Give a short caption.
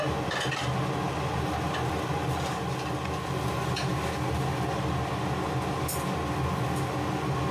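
A cat sniffing close to the microphone in short quick snuffs.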